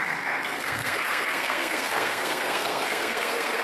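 An audience of children clapping, starting suddenly and keeping up steadily.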